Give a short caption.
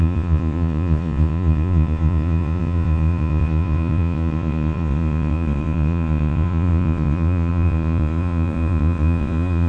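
Airliner's wing-mounted turbofan engines running at takeoff power, heard from inside the cabin during the takeoff roll.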